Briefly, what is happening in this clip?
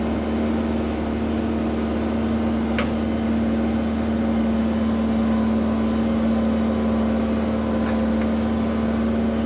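Hyundai HX85A excavator's diesel engine and hydraulics running steadily, heard from inside the cab, with a steady hum, while it carries a suspended concrete block.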